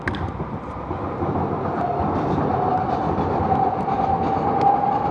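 Loud rumble of a passing large vehicle with a steady whine on top, swelling gradually over several seconds. One sharp knock comes shortly after the start.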